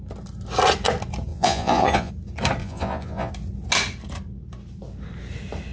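Handling noise: a few light clicks and knocks with soft rustling in between, the sharpest click about three and a half seconds in.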